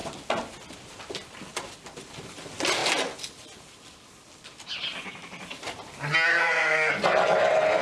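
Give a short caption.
A flock of sheep bleating.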